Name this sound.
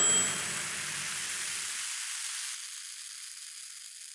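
microwave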